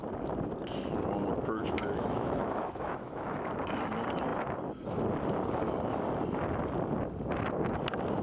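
Wind buffeting the microphone over open water: a loud, steady rush that briefly dips a few times.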